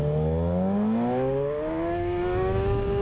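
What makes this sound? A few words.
motorcycle engine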